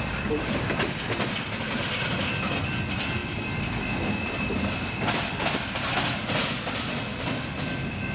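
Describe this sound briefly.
Double-stack container well cars of a CSX freight train rolling past on a curve: continuous heavy rumble with wheels clacking over rail joints and a steady high squeal of wheels against the curving rail.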